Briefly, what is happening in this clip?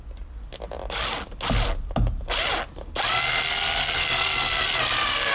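Cordless drill running into the steering-column plastic: a few short bursts.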